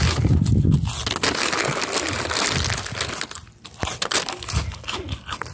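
Plastic cereal bag crinkling and rustling as a gloved hand rummages through the loose cereal rings inside, in quick irregular crackles with a short pause a little past halfway.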